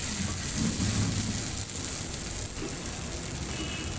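Bamboo-shoot vegetable mix sizzling in a black iron kadai with a steady high hiss as a flat spatula stirs it, the dish nearly done.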